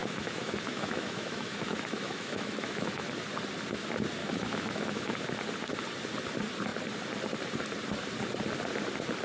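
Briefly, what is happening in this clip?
Steady pouring monsoon rain on forest foliage: a dense hiss of rainfall full of many separate drop ticks.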